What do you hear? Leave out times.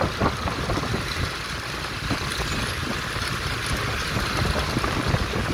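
Steady city street traffic and road noise heard on the move, with wind on the microphone.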